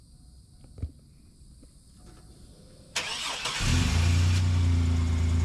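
2004 Chevy S10 Blazer Xtreme's 4.3-litre V6 cold-started by remote start. The starter cranks briefly a little over two and a half seconds in, then the engine catches and settles into a steady idle, with none of the lifter knock it had before: sounds normal.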